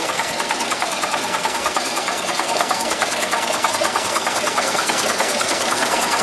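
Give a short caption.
Small Motor Rail narrow-gauge diesel locomotive engine running with a rapid, even knocking clatter as the loco pulls past.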